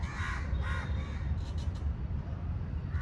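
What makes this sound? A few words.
crow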